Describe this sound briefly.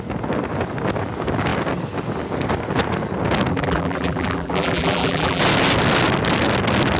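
Wind buffeting the microphone of a phone on a moving motor scooter, a dense rushing noise with frequent crackles.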